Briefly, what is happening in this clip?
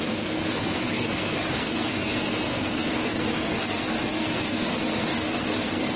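Vacuum cleaner running steadily, with an even rushing sound over a low drone, as its hose nozzle is drawn across the face of a foam mattress.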